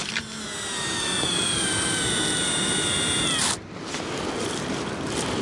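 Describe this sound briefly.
An overhead cast with a long sea-fishing rod.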